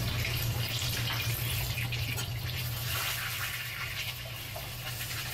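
Crumb-coated chicken strips frying in hot oil in a skillet: a steady sizzle with small scattered crackles, over a low steady hum.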